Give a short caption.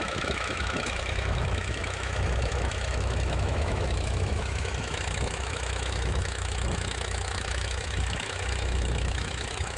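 IMT 539 tractor's three-cylinder diesel engine running steadily under load while pulling a plough through the soil.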